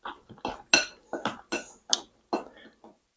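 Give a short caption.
A spoon stirring thick cornmeal batter in a glass mixing bowl.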